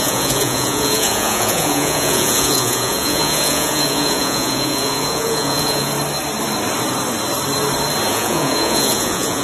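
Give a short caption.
Bagless upright vacuum cleaner running steadily while pushed over carpet, with a thin high whine over the even motor noise.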